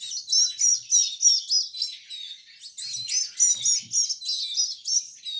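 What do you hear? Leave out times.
Canary nestlings cheeping to beg for food: quick runs of rapid, high-pitched peeps, breaking off only briefly.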